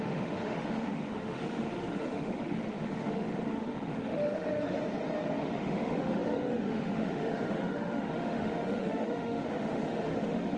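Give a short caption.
Passenger coaches of a steam-hauled train running past at speed, their wheels rumbling and clattering steadily over the rails, with a faint squeal from the wheels now and then.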